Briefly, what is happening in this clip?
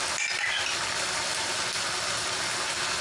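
Beef liver and onions sizzling steadily as they fry in a steel pan, stirred by a wooden spatula.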